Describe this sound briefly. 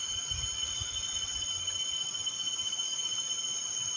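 Night insects chirring in a steady, high, unbroken drone of two pitches.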